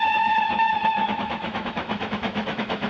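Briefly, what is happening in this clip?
BR Standard Class 4MT 2-6-4 tank steam locomotive approaching with a passenger train.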